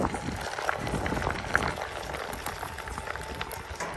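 Wind rumbling on the microphone of a handheld camera being carried along on a moving Onewheel, with scattered knocks and rustles as the camera is handled and swung around.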